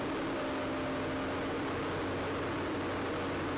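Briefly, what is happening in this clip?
WaveRunner personal watercraft engine running under way, picked up by a camera mounted on the craft.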